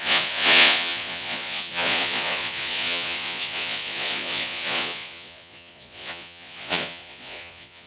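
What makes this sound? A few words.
leaves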